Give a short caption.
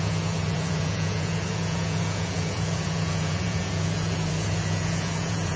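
Masterwood Project 416L CNC machining center running with a steady low hum.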